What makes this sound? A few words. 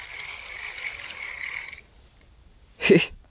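fishing reel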